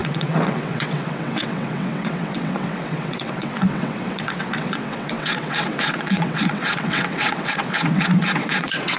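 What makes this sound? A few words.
ratchet wrench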